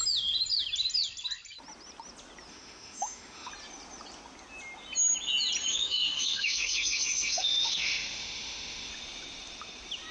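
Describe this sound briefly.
Songbirds singing.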